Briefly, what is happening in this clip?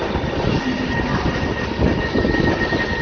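Electric locomotive-hauled passenger train running past on the station tracks: a steady rumble of wheels on rail.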